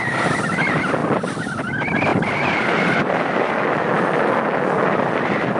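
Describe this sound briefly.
Wind buffeting the microphone over the rush of choppy water along the hull of a Rival 41 sailing yacht under way.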